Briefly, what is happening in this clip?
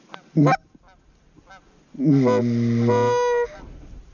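Goose call blown by a hunter close to the microphone.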